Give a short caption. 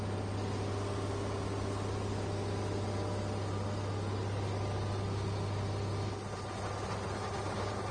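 The engine of a Hwaseong DW-3060 shredder running steadily at constant speed, with a low, even drone.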